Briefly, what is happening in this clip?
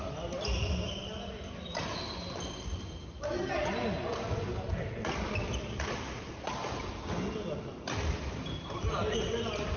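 Badminton rackets striking a shuttlecock again and again through rallies, sharp cracks at irregular intervals in a large hall.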